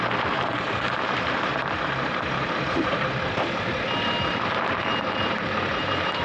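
A vehicle engine running steadily under a constant wash of noise; about halfway through, a reversing beeper starts, beeping evenly at a little more than once a second.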